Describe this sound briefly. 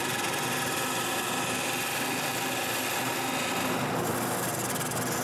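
Wood lathe running while a hand-held turning gouge cuts a spinning wooden post: a steady rasping hiss of shavings coming off over the lathe's hum. The cutting breaks off briefly several times as the tool is lifted, leaving the lathe running alone.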